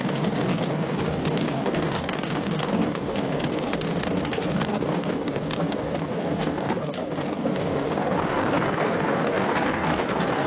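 Wheeled luge cart rolling fast down a paved alpine-slide track: a steady rumble of wheels on the asphalt, with many small clicks and rattles from the cart and wind buffeting the microphone.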